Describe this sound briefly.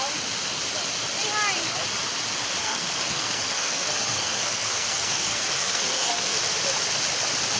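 Small waterfall cascading over rocks into a pool: a steady rush of falling water.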